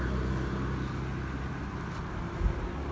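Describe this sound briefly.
A steady low engine hum, as of a motor idling, over a background hiss.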